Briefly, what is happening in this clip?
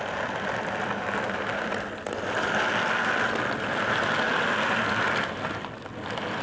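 HO-gauge model of a Kintetsu limited express train running past on sectional track.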